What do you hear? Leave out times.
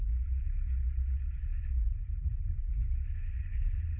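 Dump-bed pickup truck driving slowly, heard from a camera mounted on its side: a steady low rumble of engine, tyres and wind on the microphone, with a higher hiss that swells and fades a few times.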